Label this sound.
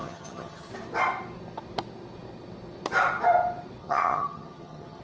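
dog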